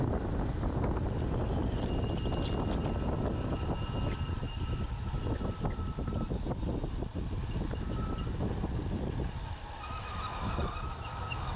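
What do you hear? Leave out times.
Wind buffeting the microphone on a fast road-bike descent, a loud steady rumble. Brief thin whistling tones come and go over it.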